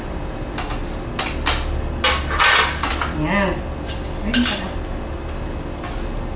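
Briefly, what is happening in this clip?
Metal baking pan and a table knife clinking and knocking against a ceramic plate: scattered sharp taps and clicks.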